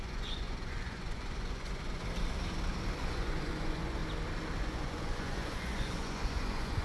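Steady low rumble of road traffic, with a faint constant hum underneath.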